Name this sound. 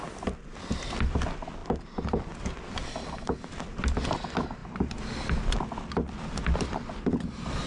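scraper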